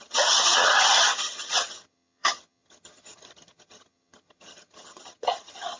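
Rustling and scratching noises, strongest in the first two seconds, with a sharp click about two and a half seconds in and a few softer clicks and rustles near the end.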